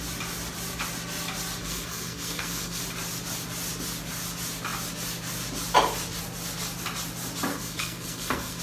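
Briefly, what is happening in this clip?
Whiteboard being wiped clean, a faint rubbing and scuffing across the board surface.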